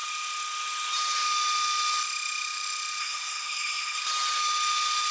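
Small CNC mill's spindle running with a steady high whine, with two bursts of cutting noise, each about a second long, as the end mill passes through aluminium, about a second in and again about four seconds in.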